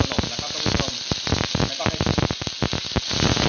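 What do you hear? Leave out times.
Bean sprouts sizzling and crackling in a hot pan as a spatula stirs them, with many quick clicks and pops throughout.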